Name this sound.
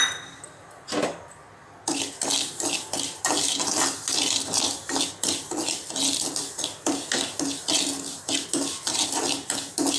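spatula in pan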